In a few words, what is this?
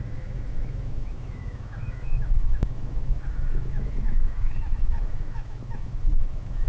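wind, sheep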